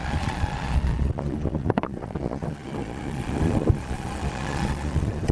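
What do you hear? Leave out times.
Small motorcycle riding along a dirt track, its engine running under heavy wind buffeting on the microphone.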